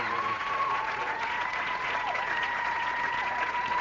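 Studio audience applauding, with a steady high whine held through the applause that dips briefly a couple of times.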